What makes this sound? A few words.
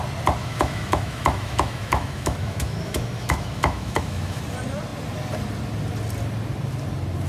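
cleaver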